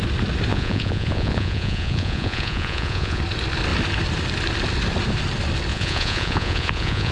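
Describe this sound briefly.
Wind buffeting the microphone: a loud, steady low rumble, with scattered light clicks and rattles over it.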